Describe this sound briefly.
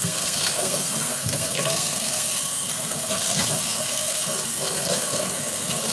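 Kitchen tap running steadily into a stainless steel sink, with irregular splashes as water is scooped up in cupped hands and splashed on the face to rinse off a clay mask.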